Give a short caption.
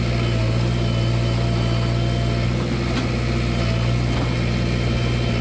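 JCB 3DX backhoe loader's 49 hp diesel engine running steadily, with a constant low engine tone.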